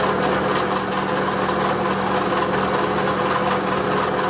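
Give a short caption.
Milling machine taking a slow-fed climb-milling finish pass along an aluminium block with a 3/8-inch ball end mill at about 600 RPM: a steady machine hum with the hiss and rasp of the cut.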